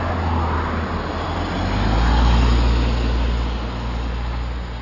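A motor vehicle driving past on the road, its low engine hum and tyre noise building to a peak about halfway through and then fading away.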